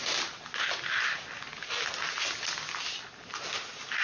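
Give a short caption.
Clear cellophane wrapping crinkling in irregular rustles as hands smooth and press it flat around a card.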